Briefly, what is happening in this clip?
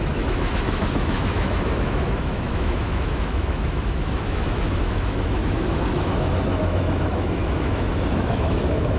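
Autorack cars of a CPKC freight train rolling past close by, their steel wheels making a steady, unbroken rolling noise on the rails.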